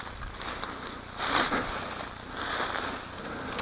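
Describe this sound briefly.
Feet and legs pushing through dense undergrowth on a steep slope: continuous leaf rustling with irregular crunches and twig crackles at each step.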